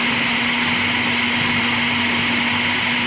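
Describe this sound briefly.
Electric mixer grinder (mixie) running loudly and steadily at full speed, grinding a wet spice marinade into a paste. It makes an even motor whine with a constant hum under it.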